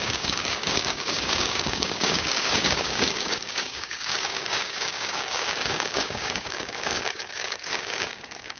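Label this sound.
plastic bag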